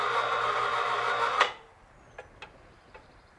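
Electric hoist motor running with a steady hum as it lifts a trailer tailgate hung from a scale, then stopping with a click a little under one and a half seconds in. A few faint, scattered ticks follow.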